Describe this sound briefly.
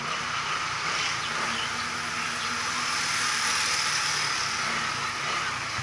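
Street traffic noise.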